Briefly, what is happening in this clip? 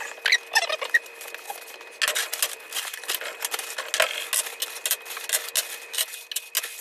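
Unpacking a rotisserie kit: plastic and foam wrapping rustling and crinkling, cardboard handled, and frequent clinks and knocks as metal rotisserie parts are set down on a wooden table.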